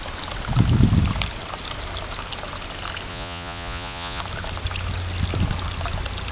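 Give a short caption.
Water running steadily into a small backyard pond tub, a continuous pouring trickle. Occasional low rumbles rise over it.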